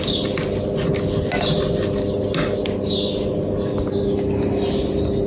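A few sharp clicks of a metal knife against a ceramic plate, the loudest right at the start and two more about a second and a half and two and a half seconds in, over a faint steady hum and a few faint high chirps.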